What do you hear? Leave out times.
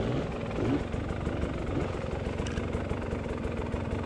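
KTM 300 EXC's two-stroke single-cylinder engine under way on a trail.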